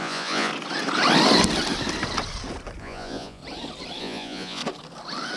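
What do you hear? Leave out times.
Traxxas Rustler 4x4 VXL RC stadium truck's brushless motor running and its tyres throwing dirt as it drives and slides on a dirt track. The noise swells and fades as the truck passes near and away.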